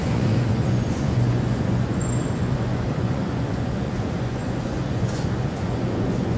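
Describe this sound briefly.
City traffic ambience: a steady low rumble of road traffic.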